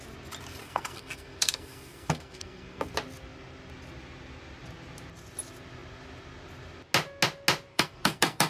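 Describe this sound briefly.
Scattered light knocks of wooden handle blocks on a workbench.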